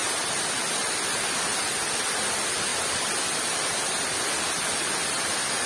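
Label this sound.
rain and waterfall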